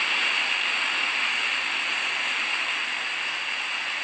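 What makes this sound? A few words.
radio static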